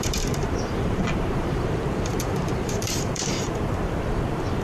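Short, scratchy rustles and clicks of monofilament fishing line and small metal tackle being handled as a knot is tied. There is a cluster just after the start and a sharper pair around three seconds in, over a steady low background rumble.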